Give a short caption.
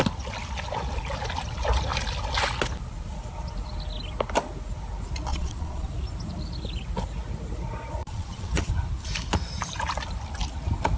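Hoe blade striking and prying into damp clay soil while a pit is dug.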